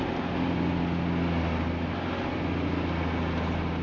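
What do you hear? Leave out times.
Mercedes-Benz Unimog's diesel engine running steadily under way, heard from inside the cab as a steady low drone with road and cab noise over it.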